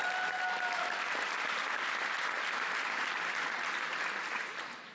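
Audience applauding in a hall, the clapping dying away near the end.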